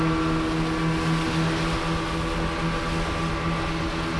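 Motorboat engine running steadily at speed, a constant drone, with water rushing and spraying past the hull.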